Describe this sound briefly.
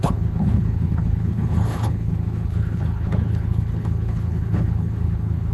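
A steady low mechanical hum.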